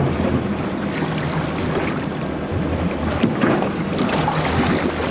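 Ambient sound aboard a motor boat at sea: a steady low engine hum under the wash of water and wind noise on the microphone.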